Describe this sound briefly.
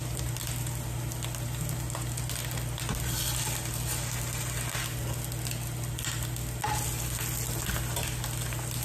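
Eggs sizzling as they fry in a skillet, with scattered light taps and scrapes of a spatula against the pan. A steady low hum runs underneath.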